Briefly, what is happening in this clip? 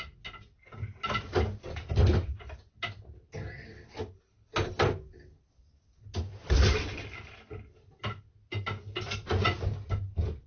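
Weaving on an 8-shaft wooden loom: boat shuttles sliding and clattering through the shed, the shafts shifting between picks, and the wooden beater knocking the weft into place. The sounds come in bursts with quiet pauses between picks, the loudest being three sharp knocks of the beater.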